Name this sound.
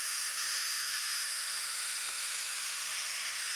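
steam locomotive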